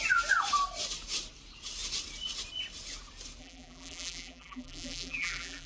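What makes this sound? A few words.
cow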